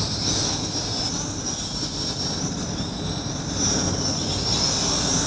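Mould King 33043 Super F micro quadcopter's small motors and propellers whining, the high pitch wavering up and down as the throttle changes in expert-rate flight, over a steady low rumble.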